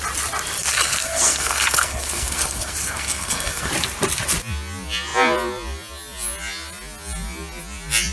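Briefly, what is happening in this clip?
Dogs panting faintly at close range, with scattered clicks and rustles.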